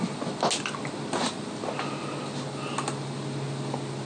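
A few faint clicks and taps from a computer keyboard, the loudest about a second in, over a low steady hum that comes in halfway through.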